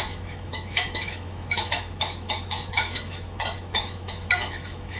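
Irregular clinks and taps against a glass mixing bowl, about two or three a second, as ingredients are stirred and worked together by hand.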